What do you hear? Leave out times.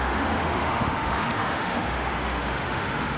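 2002 Gillig Advantage transit bus under way, its Cummins ISC diesel engine and Voith automatic transmission running: a steady engine drone under road noise.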